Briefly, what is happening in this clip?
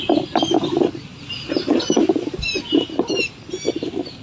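Young rabbits crunching on raw carrot pieces.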